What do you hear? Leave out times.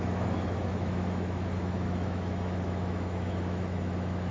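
An engine running steadily, a constant low drone that does not change in pitch or level.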